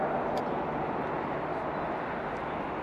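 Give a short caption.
Gulfstream G650 business jet's twin turbofan engines.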